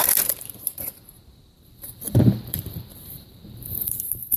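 Plastic shrink-wrap crinkling and tearing as it is peeled off a plastic toy egg, in short bursts: one at the start and a few more near the end. A dull bump from handling the egg comes about two and a half seconds in.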